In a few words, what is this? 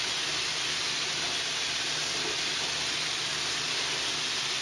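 spray gun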